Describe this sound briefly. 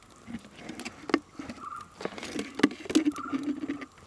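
Spoon scraping and clicking inside a plastic jar of coconut oil that has set solid like butter in the cold, in a series of short irregular strokes as it is dug out.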